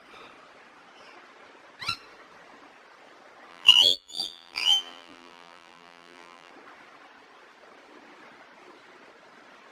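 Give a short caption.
Rainbow lorikeet giving short, sharp squawks.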